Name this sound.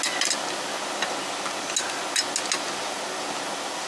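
lug wrench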